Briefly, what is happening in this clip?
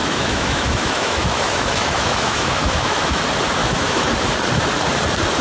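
Ocean surf breaking and washing up over a sandy beach in a steady rushing wash.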